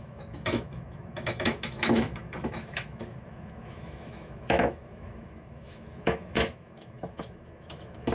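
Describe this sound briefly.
Irregular clinks and knocks of a metal spoon and dishes being handled, about a dozen scattered strikes.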